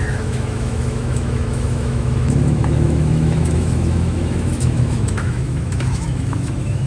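A motor engine idling steadily with a low hum that gets a little louder about two and a half seconds in. A few light metallic clicks of frying tongs sound over it.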